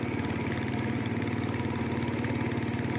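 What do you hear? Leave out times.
1967 Sears Custom 6 garden tractor's engine running steadily while the tractor drives in gear across grass. The engine note shifts in pitch a few times.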